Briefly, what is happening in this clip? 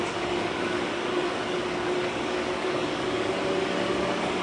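Train running slowly, heard from inside near the front.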